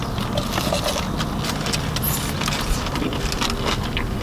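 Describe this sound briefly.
Sub sandwiches being bitten into and chewed close to the microphone: faint, irregular wet mouth clicks and smacks, with small crinkles of the paper wrapping.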